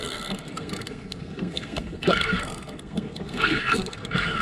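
Water slapping and sloshing against the hull of a plastic fishing kayak, with irregular surges of louder noise while a fish is being brought up.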